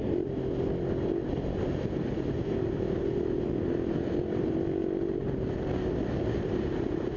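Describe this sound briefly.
Motocross bike engine running hard at high revs, heard from the rider's helmet.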